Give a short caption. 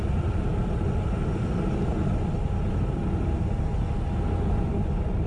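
Steady rumble of wind and tyre noise from riding a bicycle on a gravel road.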